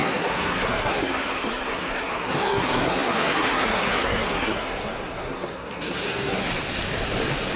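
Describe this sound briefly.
Sea waves breaking and washing ashore in slow swells, with wind buffeting the microphone.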